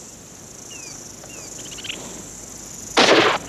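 A single shot from a scoped bolt-action hunting rifle about three seconds in, one loud blast against a quiet background.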